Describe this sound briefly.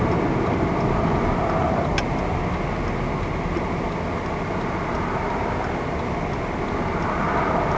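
Cruiser motorcycle riding, its engine running under a steady rush of wind on the front-mounted camera's microphone.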